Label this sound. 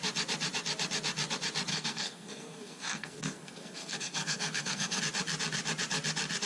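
rubbing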